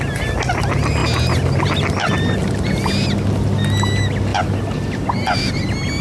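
Waterfowl calling: many short chirps and squeaky gliding notes with a few sharp clicks, over a steady low hum.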